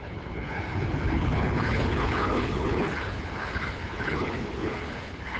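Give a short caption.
JR West 281 series limited express electric train, six cars, running through the station without stopping.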